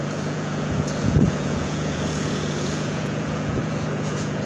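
Steady hum and air noise from a running fan, with one brief low sound about a second in.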